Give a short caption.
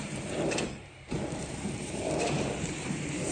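Mask packaging machine and its conveyor running.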